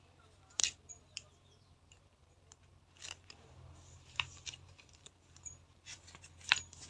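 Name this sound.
plastic packaging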